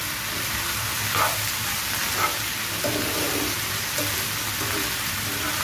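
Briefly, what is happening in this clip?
Bottle gourd greens and stems (lau shak) sizzling in a nonstick frying pan as they are stirred and tossed with a spatula. There is a steady sizzle, with a few sharp clicks of the spatula against the pan.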